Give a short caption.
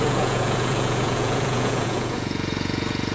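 Truck engine idling steadily.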